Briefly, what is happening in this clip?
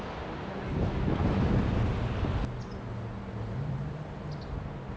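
Outdoor construction-site ambience: a steady low engine hum.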